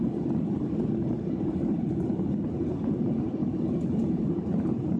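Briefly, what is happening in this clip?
Steady, unbroken cabin noise of an airliner in flight: the low, even rumble of the jet engines and rushing air, heard from a window seat inside the cabin.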